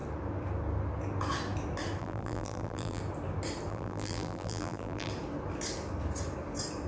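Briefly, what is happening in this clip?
Eating fried flat rice noodles with a spoon and fork: scattered small clicks and scrapes of the utensils against the plate, mixed with chewing, over a low steady hum.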